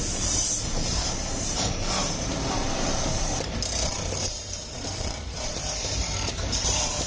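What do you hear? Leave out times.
Belt-driven lathes running off an overhead line shaft, a steady mechanical rumble. Over it, a hand-held cutting tool scrapes a spinning brass diya piece in repeated passes, a high hissing scrape that stops and starts.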